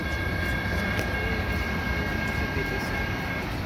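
Steady low rumble of an approaching Caltrain commuter train, with two faint steady high tones that cut off shortly before the end.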